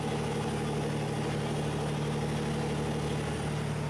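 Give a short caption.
Rear-mounted diesel engine of a LiAZ 6213.20 articulated city bus heard from inside the passenger cabin, running at a steady pitch with an even low drone.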